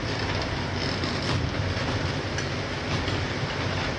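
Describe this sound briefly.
Hitachi ZX870LCR demolition excavator's six-cylinder Isuzu diesel running steadily under load as its high-reach attachment breaks up a concrete building. Sharp cracks and clatter of breaking concrete and falling rubble come now and then.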